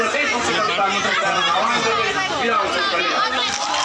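Large crowd of protesters talking over one another: a dense, steady babble of many voices with no single voice standing out.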